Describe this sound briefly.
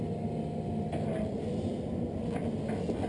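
LiuGong excavator's diesel engine and hydraulics working under load, the pitch rising and falling as the arm and bucket move. Scattered cracks and crunches of pine brush and roots breaking as the bucket and thumb tear into the brush and pull a stump.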